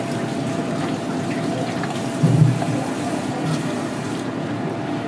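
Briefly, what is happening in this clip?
Steady rush of water running from a tap into a steel sink, over a faint steady kitchen hum. A few short knife clicks on the cutting board are heard.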